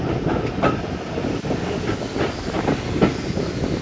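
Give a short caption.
A steam-hauled passenger train running, heard from an open carriage window.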